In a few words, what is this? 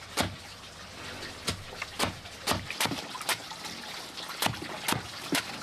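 cleaver chopping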